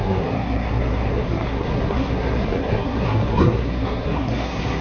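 Heavy articulated lorry's diesel engine running with a steady low hum, with a single clank about three and a half seconds in.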